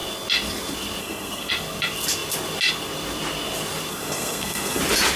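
A handful of short, sharp clicks at irregular intervals over a quiet room hush, with a soft breathy sound near the end.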